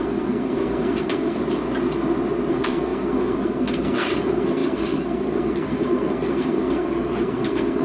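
Topwit glass electric kettle heating water that is hot but not yet boiling: a steady low rumble as small bubbles form and collapse on the heating plate, with a few soft ticks and a brief hiss about three and a half seconds in.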